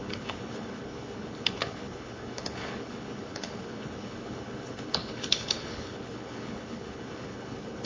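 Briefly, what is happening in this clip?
Computer keyboard keys and mouse buttons clicking in scattered single presses and short clusters, over a faint steady hum.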